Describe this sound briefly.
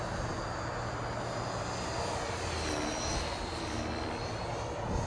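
450-size electric RC helicopter in flight: a high whine from its motor and rotor head that repeatedly rises and falls in pitch as it maneuvers, over steady background noise.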